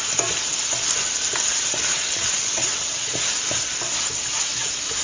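Chicken thighs and chopped tomatoes sautéing in oil in a metal pot, a steady sizzle, while a wooden spatula stirs them with light scrapes and knocks against the pot about twice a second.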